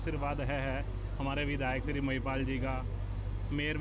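A man speaking into a microphone, with a short pause about a second in, over a steady low hum.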